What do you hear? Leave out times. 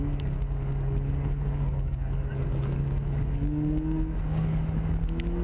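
2010 Mazda Miata's 2.0-litre four-cylinder engine heard from inside the cabin on an autocross run.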